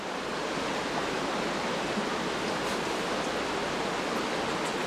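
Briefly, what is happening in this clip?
Mountain stream rushing, a steady noise that fades in.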